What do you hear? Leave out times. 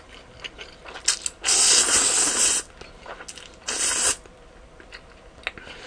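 A person slurping spicy cold bibim noodles (Ottogi Jin Bibim-myeon) and their sauce.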